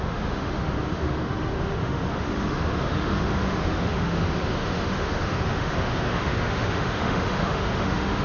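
Steady city street ambience: a continuous hum of road traffic, with no single vehicle standing out, growing slightly louder toward the end.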